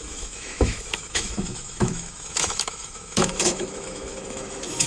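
A few light, scattered clicks and knocks from a hand handling things at a small camper kitchen sink and reaching for its faucet lever.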